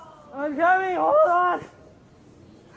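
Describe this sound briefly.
A person's voice making wordless, wailing cries.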